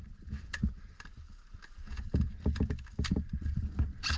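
Low rumble of wind and handling noise on a body-worn camera's microphone, broken by scattered sharp clicks and knocks. Near the end a loud hissing, crackling noise sets in.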